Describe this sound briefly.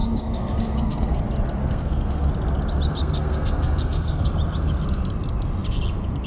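Birds chirping in quick, repeated runs of short high notes over a steady low rumble.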